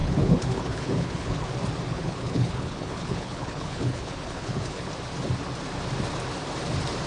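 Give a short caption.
Torrential rain beating steadily on a car's roof and windshield, heard from inside the car.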